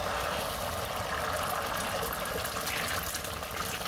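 Beaten duck eggs with sliced onion hitting hot oil in a wok: a loud, steady sizzle as the egg starts to fry, with crackling pops coming in near the end.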